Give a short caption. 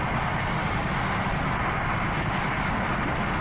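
Passenger train running at speed, heard from an open coach window: a steady, even rush of wheel-on-rail rumble and passing air.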